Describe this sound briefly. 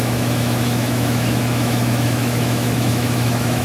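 Steady electric hum of an aquarium pump running, with a low drone and a fainter overtone an octave above, unchanging throughout, over a soft wash of water noise.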